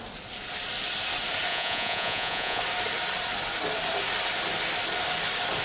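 Water poured into a hot kadai of fried potato and tomato sizzles up about half a second in and keeps hissing steadily as it heats, with a spatula knocking against the pan once or twice while it is stirred.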